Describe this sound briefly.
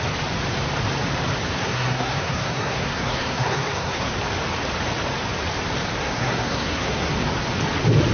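Steady rain falling.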